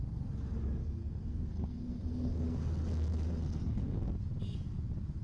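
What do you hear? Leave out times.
Loud wind rush on the microphone of a camera riding on a moving motorcycle, over the motorcycle's engine and road noise.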